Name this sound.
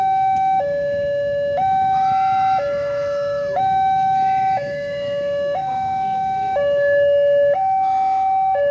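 level crossing alarm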